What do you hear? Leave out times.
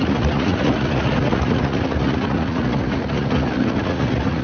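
Honda Pop 100's small single-cylinder four-stroke engine running at a steady cruising speed, with wind rushing over the microphone.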